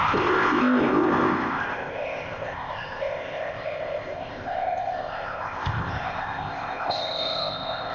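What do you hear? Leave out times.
Basketball dribbled on a gym's hardwood floor amid voices echoing through the large hall.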